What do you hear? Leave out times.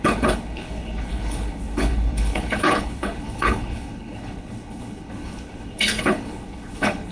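Close-up eating sounds: wet smacking and clicking from a person eating.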